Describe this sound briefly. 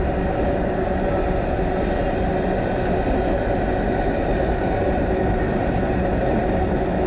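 A string of BNSF diesel locomotives, 28 units running light with no cars, rolls past.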